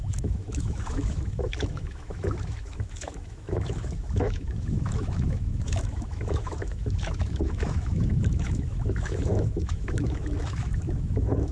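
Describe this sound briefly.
Kayak paddle dipping and splashing in lake water, with wind rumbling on the microphone.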